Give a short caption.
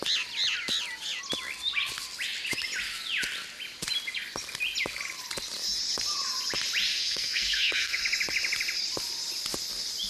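Birds calling: repeated looping, swooping whistles and a fast trill.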